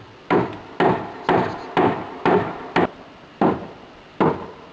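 Hammer blows, struck about twice a second and then further apart near the end, nine in all, each with a short ringing tail.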